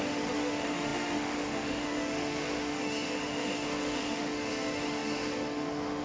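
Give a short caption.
Foam splitting machine running steadily with a constant hum as it slices a memory foam block into a 1 mm sheet.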